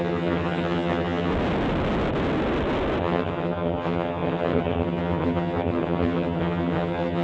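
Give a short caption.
Loud, steady rush of wind buffeting the camera microphone, mixed with skis running over snow, during a fast downhill ski run through trees.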